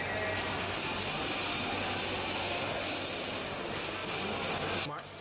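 Lamb sizzling on a dome-shaped Genghis Khan grill: a loud, steady hiss that cuts off abruptly about four and a half seconds in.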